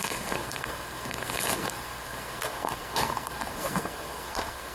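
Handling noise: scattered clicks and brief rustles of a small clear plastic bag being handled, with one sharp click about two and a half seconds in. Near the end comes a louder, longer rustle with a low thump, as the handheld camera is moved.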